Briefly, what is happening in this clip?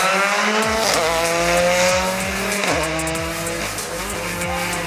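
Ford Fiesta R5 rally car's turbocharged 1.6-litre four-cylinder engine under hard acceleration. Its pitch climbs and drops back at each gear change, several times in a row.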